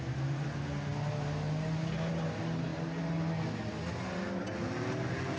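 Car engine running, its pitch rising and falling as it revs.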